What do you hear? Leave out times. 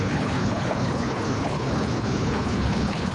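Steady rush of wind buffeting the microphone on a moving bicycle, mixed with the rumble of its tyres on a dirt path.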